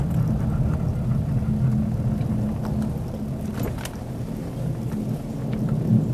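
Vehicle driving on a snow-covered road, heard from inside the cabin: a steady low drone of engine and tyres that dips slightly about halfway through, then picks up again.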